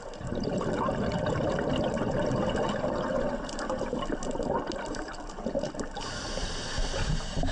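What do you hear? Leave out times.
Scuba diver breathing through a regulator.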